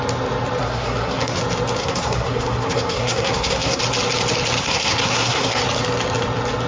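Small plastic-foil seasoning packet for instant ramen crinkling as it is flicked and torn open, a rapid crackle that grows loudest in the middle, over a steady hum.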